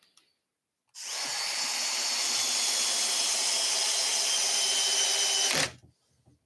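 Cordless drill-driver running steadily for about five seconds, working into the pine chair frame. It starts about half a second in and cuts off sharply near the end.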